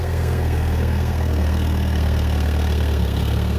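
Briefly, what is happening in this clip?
Diesel engine of heavy earthmoving machinery running at low speed, a deep steady drone.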